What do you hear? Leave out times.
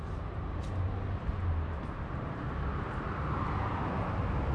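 Street traffic: two vehicles pass one after the other.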